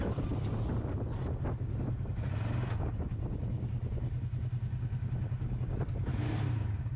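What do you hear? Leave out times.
Polaris RZR 900 XP side-by-side's twin-cylinder engine running steadily as the UTV drives slowly over rough dirt, with a few short knocks from the chassis.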